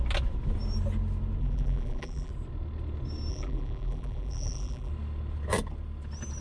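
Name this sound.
car engine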